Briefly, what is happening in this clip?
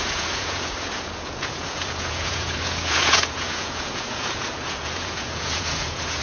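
Thin clear plastic sheeting crinkling and rustling as it is pulled and spread by hand, with a few louder rustles when it is tugged.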